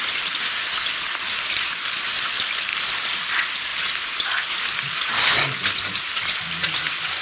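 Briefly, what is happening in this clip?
Steady crackling hiss with scattered small clicks in a police dashcam's audio track.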